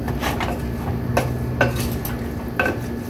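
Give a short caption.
Wooden spoon stirring mung bean sprouts in a stainless steel pot, knocking and scraping against the metal now and then, over a steady low hum.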